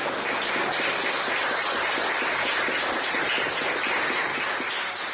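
Audience applauding, a dense patter of many hands clapping, fading a little and then cutting off suddenly near the end.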